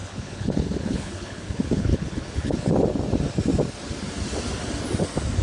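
Class 175 diesel multiple unit pulling away under power: the rumble of its underfloor diesel engines, ragged and uneven, surging about two and a half seconds in and again near the end as the train draws close.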